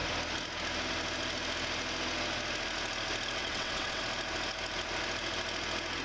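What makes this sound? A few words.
backhoe engine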